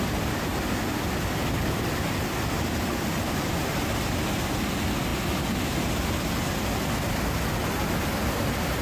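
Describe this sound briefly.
Waterfall pouring over sandstone ledges into a pool below, heard from right at its edge: a loud, steady rush of falling water.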